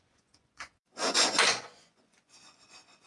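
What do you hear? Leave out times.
Cookware being handled while a pancake in a frying pan is turned over.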